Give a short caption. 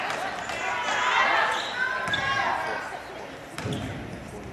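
Crowd voices in a gymnasium.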